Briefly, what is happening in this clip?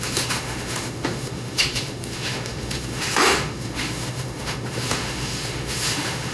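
Roof rack parts being handled and set down: about six sharp knocks and clanks.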